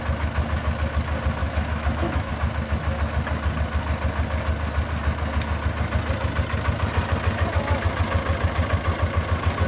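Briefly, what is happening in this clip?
The single-cylinder diesel engine of a công nông three-wheeled farm truck idling steadily with a rapid, even chugging.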